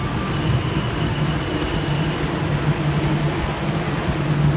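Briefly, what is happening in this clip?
Steady city traffic noise with a low, even engine hum underneath.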